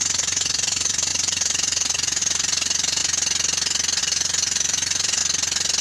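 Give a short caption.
Engine of a motorised outrigger boat (bangka) running steadily while under way, an even, unchanging note.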